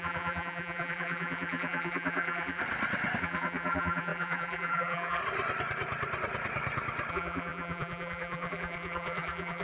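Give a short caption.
Gasoline tamping rammer running, its small engine buzzing while the foot plate pounds loose soil in a rapid, steady beat.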